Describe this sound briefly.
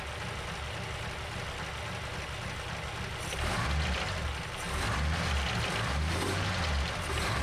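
1951 Mercury's 255 cu in flathead V8 idling unevenly just after its first start in a year, the idle not yet tuned.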